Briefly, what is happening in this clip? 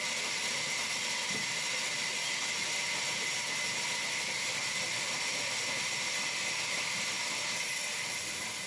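Vertical band saw in a sawmill running and ripping a log fed through its blade.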